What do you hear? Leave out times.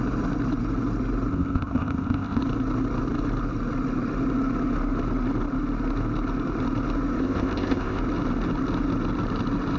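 Racing go-kart engine running at speed right behind the camera, one steady note with only small changes in pitch. Over it is a constant hiss of wind and spray thrown up from a wet track.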